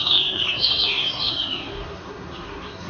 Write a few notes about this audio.
Necessidades Garden, kids, church bells, background traffic (Tagus river bridge)